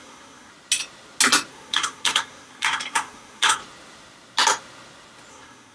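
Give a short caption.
Computer keyboard being typed on slowly: single keystrokes and short runs of clicks, with pauses between them.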